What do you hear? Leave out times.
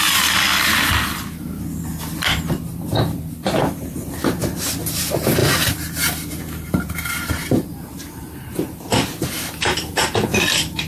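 A handheld power tool winding down.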